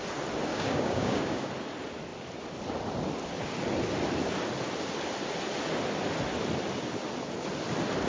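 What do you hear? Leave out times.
Ocean surf washing in.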